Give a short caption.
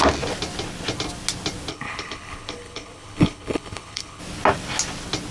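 Scattered small clicks and taps from hands handling a ring light's cable and its plastic inline control box.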